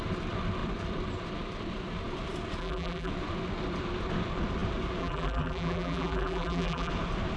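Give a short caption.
Steady rumble of travel along a street.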